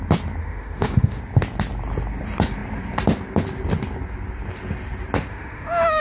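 Irregular sharp clicks and knocks, about a dozen, then near the end a kitten's single drawn-out high mew that bends down in pitch as it ends.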